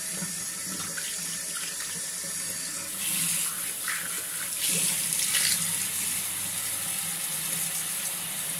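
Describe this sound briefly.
A few soft rustles.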